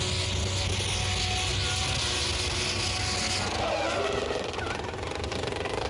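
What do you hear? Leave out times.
Drift car sliding with its engine revving, the revs rising and falling several times over the hiss and screech of spinning tyres.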